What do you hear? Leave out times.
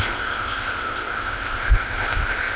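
Whitewater river rapids rushing and churning around an inflatable canoe.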